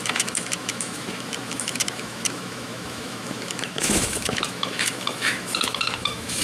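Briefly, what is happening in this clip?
Pet cockatiels and a budgerigar making short, scattered chirps and clicks.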